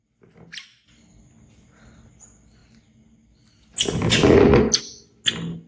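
Baby macaque screaming: a loud cry of about a second, then a shorter one just after.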